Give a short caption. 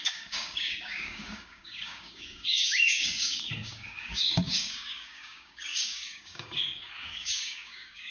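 Many caged parrots chirping and squawking over one another, with occasional knocks and rattles.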